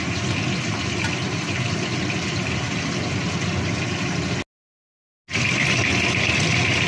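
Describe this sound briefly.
Shark fish pieces frying in oil in a wok, a steady sizzle muffled under the lid.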